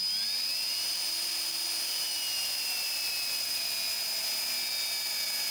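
Geared electric motor of an American Power Tool cordless tube-fitting tool running with a steady high whine as it turns a half-inch Swagelok fitting nut through one and one-quarter turns. Its pitch sags slowly as the motor labors under the tightening torque.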